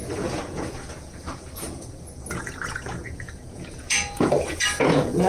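Water poured from a plastic bottle into a glass, for about a second and a half near the end. A sharp, ringing clink comes just before the pour, and a second one as it starts; quieter handling sounds come before them.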